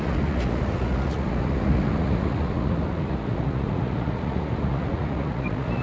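Steady rush of air over a camera mounted on a 3D-printed RC aerobatic plane in low flight, mixed with the noise of its electric motor and propeller.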